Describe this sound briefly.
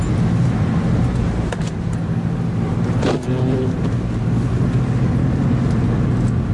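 A Honda car driving on a snow-covered road, heard from inside the cabin: a steady low engine and tyre hum.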